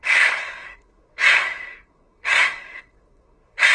Sound effects > Objects / House appliances
Steam chuffs, poofs or dragon puffs simulated using an Acme Windmaster.